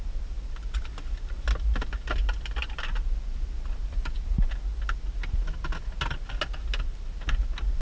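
Irregular light clicks and rustles of hand handling inside a car cabin, several a second, over a steady low rumble.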